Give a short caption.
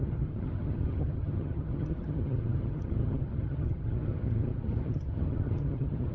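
Steady road noise inside a car cruising on a highway: an even low rumble of tyres on pavement, engine and wind.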